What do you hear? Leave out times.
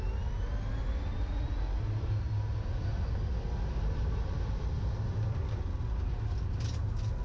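Tesla Model S P100D's electric drive motors whining under a full-power launch, heard inside the gutted cabin.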